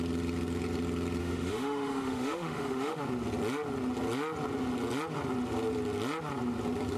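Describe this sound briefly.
Honda CB750 Four's air-cooled inline-four idling through an aftermarket Misty exhaust.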